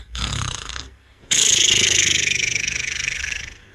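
A person imitating snoring for a sleeping toy: a short rough in-breath about half a second in, then a long breathy, fluttering out-breath from about one and a half seconds in that fades away.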